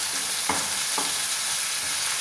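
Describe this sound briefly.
Onion, ginger, garlic and shrimp sautéing in oil in a frying pan: a steady sizzle.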